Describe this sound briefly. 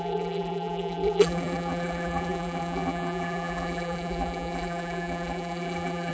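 Stepper motors of a PLC-driven conveyor and pick-and-place gantry whining at steady pitches.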